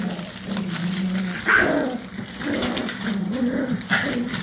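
Miniature schnauzer puppies at play, with one sharp, loud yip a little under two seconds in and a fainter one near the end.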